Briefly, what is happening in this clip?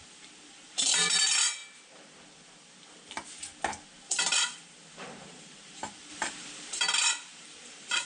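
Large kitchen knife scraping on a wooden chopping board and over a tilapia.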